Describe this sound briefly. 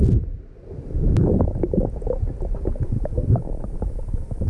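Muffled underwater rumbling and gurgling, with the bubbling of a diver's exhaled breath from a hookah regulator.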